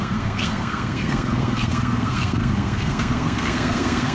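Siren on the yelp setting, its pitch rising and falling about three times a second, over a steady low traffic rumble.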